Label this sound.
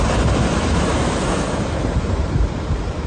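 ocean waves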